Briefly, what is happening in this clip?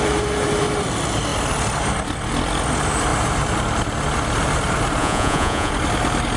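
1995 JCB 214S backhoe loader's diesel engine running steadily with a constant hum while the backhoe arm is worked.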